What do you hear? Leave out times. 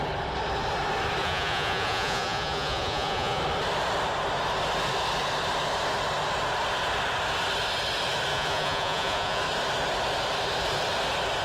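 Twin Rolls-Royce Trent 772 turbofans of an Airbus A330-200 running at taxi power, a loud steady jet whine and rush as the airliner taxis close toward the listener.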